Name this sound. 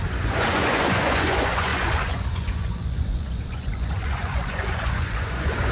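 sea waves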